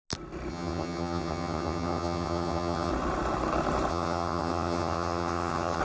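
Volkswagen Transporter T6 van's engine running as the van drives slowly up close, growing gradually louder. There is a brief dropout and a sharp click right at the start.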